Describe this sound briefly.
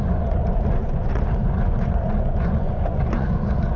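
Wind rumbling over a bicycle-mounted GoPro's microphone while riding along a road, together with tyre and road noise.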